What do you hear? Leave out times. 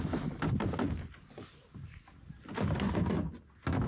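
Thumps and knocks on a sea kayak's hull, with rustling, as gear is handled and pulled out of the cockpit.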